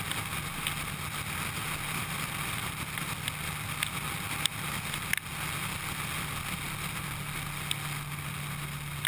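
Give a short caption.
Suzuki Hayabusa's inline-four engine heard from the rider's seat.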